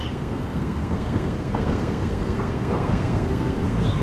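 Hess Swisstrolley 5 articulated electric trolleybus approaching over cobblestones: a low rumble that grows steadily louder as it nears.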